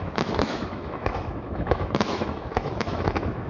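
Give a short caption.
Fireworks display.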